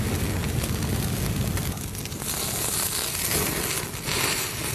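Open wood fire crackling, with many small pops over a steady hiss and low rumble.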